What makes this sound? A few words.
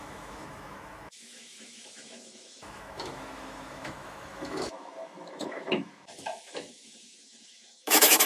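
stepper motor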